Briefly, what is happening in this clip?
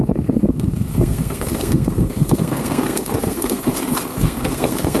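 Specialized Status 160 full-suspension mountain bike riding a dirt bike-park trail: a steady loud rumble of tyres over dirt and rocks, with scattered clicks and rattles from the chain and bike, and wind buffeting the camera's microphone.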